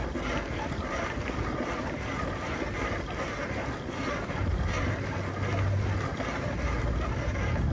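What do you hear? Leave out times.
Riding noise of a bicycle on a paved road: steady wind rumble on the microphone and tyre noise.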